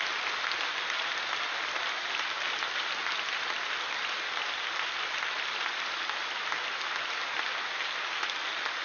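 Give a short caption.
Concert hall audience applauding at a steady level, a dense patter of many hands clapping.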